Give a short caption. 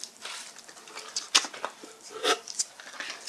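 Hands rummaging through polystyrene packing peanuts in a cardboard box.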